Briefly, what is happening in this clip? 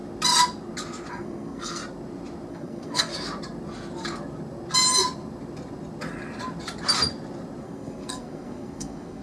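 A squirrel feeding at a food tray: irregular sharp clicks and knocks, a few louder ones ringing briefly, as it handles food against the tray.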